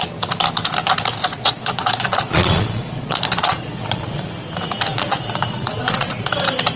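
Typing on a computer keyboard: a steady run of light key clicks, with a short, duller noise about two and a half seconds in.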